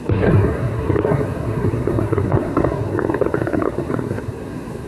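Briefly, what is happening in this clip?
Aerial fireworks display: shells bursting amid dense, irregular crackling.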